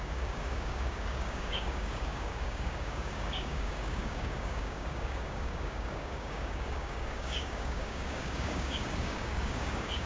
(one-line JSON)
{"title": "天福村, Hsiao Liouciou Island - Birds and waves", "date": "2014-11-01 13:22:00", "description": "On the coast, Birds singing, Sound of the waves\nZoom H6 XY", "latitude": "22.33", "longitude": "120.36", "altitude": "23", "timezone": "Asia/Taipei"}